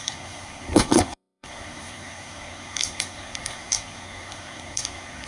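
Plastic Lego pieces clicking as they are pressed and snapped onto the model. Two sharp snaps come about a second in, followed by scattered lighter clicks.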